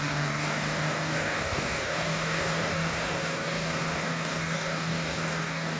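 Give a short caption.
John Deere farm tractor's diesel engine running flat out under heavy load while pulling a weight-transfer sled.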